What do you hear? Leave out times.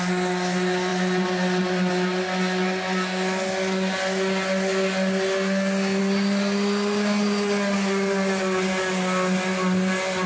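Corded electric sander switching on and running steadily against a car's steel body panel, sanding paint and filler with a constant motor whine.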